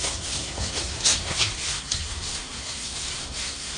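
Thin black plastic bin bag crinkling and rustling as bare toes grip it and drag it across a laminate floor, with a few sharper crackles in the middle: a toe-gripping exercise against flat feet.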